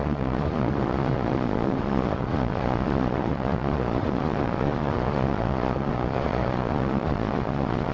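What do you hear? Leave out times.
Wind buffeting the microphone of a moving camera, a steady low rushing mixed with road and tyre noise.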